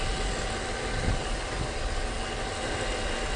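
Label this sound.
boring machine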